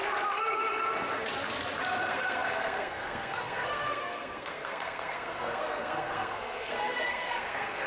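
Scattered voices of the crowd and players in a gym, fading over the first few seconds as the cheering for a point dies down, with a few faint clicks and knocks.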